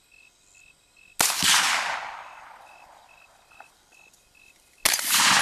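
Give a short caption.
Two .300 Blackout rifle shots.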